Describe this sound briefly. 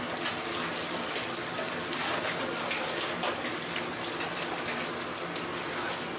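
Hot oil sizzling and bubbling in a deep fryer as battered pig's trotters fry in wire baskets, with a dense crackle throughout.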